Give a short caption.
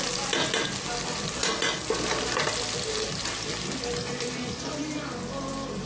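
Food frying in olive oil in a pan: a steady sizzle.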